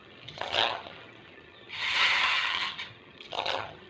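Handfuls of dry macaroni being dropped into a pot of boiling water: a rattling patter of small hard pieces lasting about a second each time, repeated about two seconds apart, with shorter rustles in between.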